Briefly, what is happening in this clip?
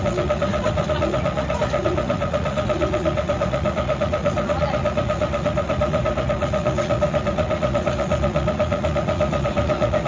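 Isuzu Erga city bus engine running steadily at an even pitch, heard from inside the bus, with a constant hum.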